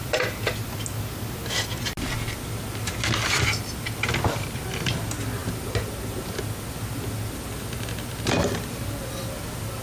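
Small clicks and clatters of a graphics card being taken apart by hand: tiny screws and metal parts handled on a silicone work mat, with a sharper knock about eight and a half seconds in as the aluminium heatsink comes away.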